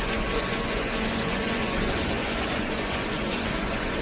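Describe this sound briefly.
Hydraulic baling press running steadily: an even mechanical drone with a faint steady hum from its motor and pump.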